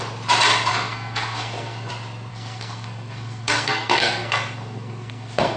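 Plates and glasses clinking and knocking as they are taken out and set down on a kitchen counter: a few separate clatters about half a second in, a cluster around four seconds in and one more near the end, over a steady low hum.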